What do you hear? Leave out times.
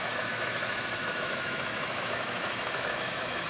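Southwestern Trak DPM CNC mill's spindle head switched on and running steadily, a whining hum of several steady tones over a hiss from the motor and variable-speed belt drive.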